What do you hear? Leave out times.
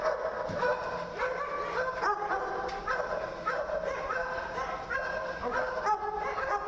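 A group of dogs barking and yipping all at once, a continuous overlapping din of short barks with no pause.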